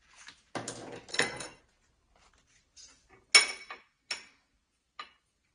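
Painting things handled on a glass-topped desk: a scraping rustle about half a second in, then a sharp, ringing clink of something hard on glass, followed by two lighter taps.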